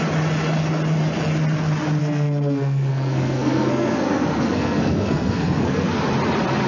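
Twin-engine propeller airplane running as it passes low by and climbs away, a steady engine and propeller drone that drops in pitch about two and a half seconds in as it goes past.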